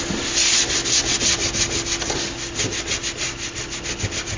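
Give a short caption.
Cloth rubbing quickly back and forth over the top plate of a Technics SL-23 turntable, wiping off a coat of grime.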